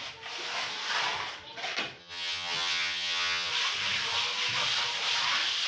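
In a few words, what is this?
plastering float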